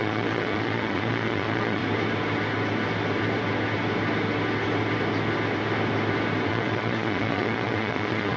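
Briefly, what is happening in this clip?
Rice seed-sorting machine running steadily: a constant mechanical drone with several fixed tones that does not change.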